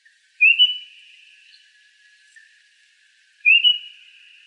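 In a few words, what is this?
bird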